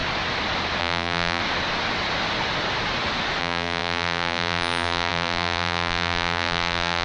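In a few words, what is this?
stream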